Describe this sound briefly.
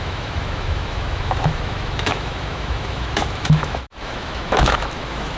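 Heavy rain falling, a steady hiss.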